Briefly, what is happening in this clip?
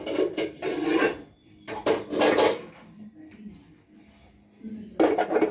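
Steel kitchen utensils and pots clattering and scraping in four short bursts with quiet gaps between.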